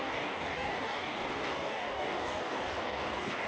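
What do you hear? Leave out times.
Long freight train of box and open wagons passing at speed: a loud, steady noise of steel wheels running on the rails, without a break.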